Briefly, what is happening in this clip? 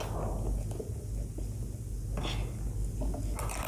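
Close-miked chewing of soft idli dipped in sambar.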